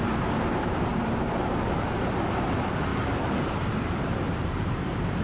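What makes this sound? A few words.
road traffic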